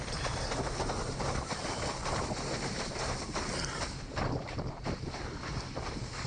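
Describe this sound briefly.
Loud, steady wind buffeting the microphone of a water skier's action camera, mixed with rushing water and spray from skiing at speed through a boat's wake.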